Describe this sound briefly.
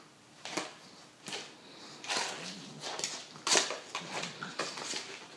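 A pug playing with a flower pot: a string of irregular short scrapes and knocks.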